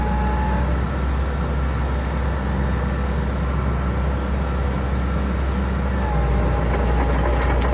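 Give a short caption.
Hitachi EX120 tracked excavator's diesel engine running steadily while the machine works.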